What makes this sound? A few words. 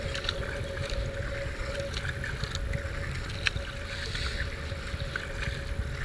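kayak paddling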